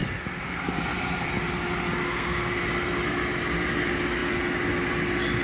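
Steady mechanical drone with a single held hum running under it, rising slightly in level, with one small tick about a second in.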